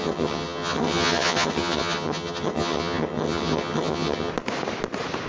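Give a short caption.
Fireworks display.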